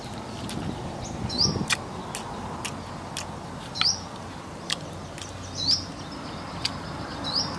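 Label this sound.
bird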